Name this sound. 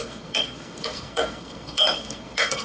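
glass bowl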